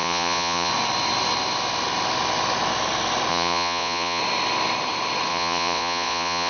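Countertop blender running at a steady speed, puréeing cooked leeks and potatoes with butter and cream into soup. The motor begins to wind down near the end.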